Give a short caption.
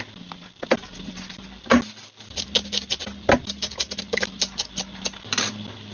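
Kitchen handling sounds.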